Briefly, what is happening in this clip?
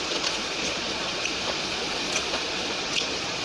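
A person eating rice and meat by hand.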